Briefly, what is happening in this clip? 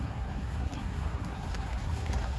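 Rock pigeons cooing over a steady low rumble, with a few short clicks.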